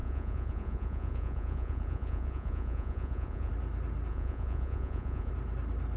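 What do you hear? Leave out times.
A route bus's engine and running gear heard from inside the cabin: a steady low drone with road noise and a faint steady whine, unchanging throughout.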